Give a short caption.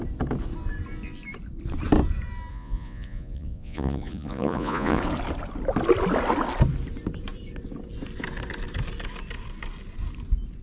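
Someone shifting about in a plastic sit-on-top kayak: scattered knocks, clunks and rustles against the hull.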